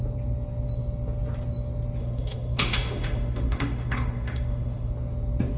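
Sharp metal clicks and clinks of a wrench against a new Furnas-style pressure switch as it is fitted and tightened onto its port on an air compressor tank, starting about halfway. A steady low hum and a faint regular tick lie underneath.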